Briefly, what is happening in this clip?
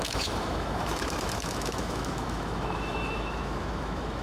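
Outdoor city street ambience: a steady wash of distant traffic and background activity.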